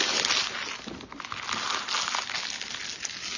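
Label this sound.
crinkling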